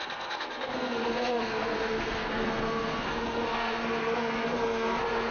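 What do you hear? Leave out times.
Radio-controlled model RAF crash tender running fast across the water.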